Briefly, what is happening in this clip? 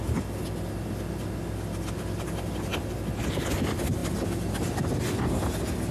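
Hand tools being handled at the outboard.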